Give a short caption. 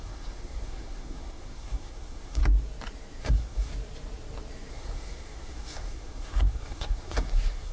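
A stack of stiff chrome Panini Prizm trading cards being flipped through and squared in the hands, making irregular sharp clicks and taps, two of them louder than the rest.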